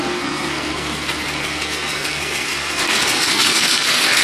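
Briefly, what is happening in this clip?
Battery-powered Plarail toy train running on plastic track.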